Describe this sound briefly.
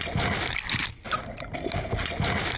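Water sloshing and gurgling around an underwater camera close to the surface.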